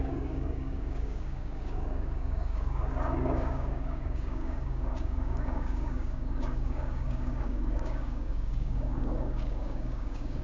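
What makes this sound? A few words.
engine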